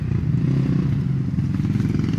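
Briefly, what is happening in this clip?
Quad bike (ATV) engines running and revving as the quads ride over dirt.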